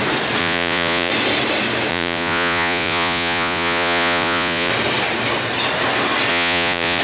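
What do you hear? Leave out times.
Double-stack intermodal freight train's container cars rolling past at speed: a steady rumble and clatter of steel wheels on the rails that holds evenly throughout.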